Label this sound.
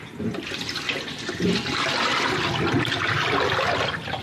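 liquid pouring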